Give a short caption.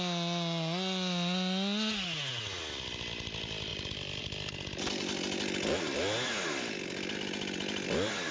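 Stihl MS 261 C-M two-stroke chainsaw bucking a log: the engine revs up and drops back again and again as the throttle is squeezed and released.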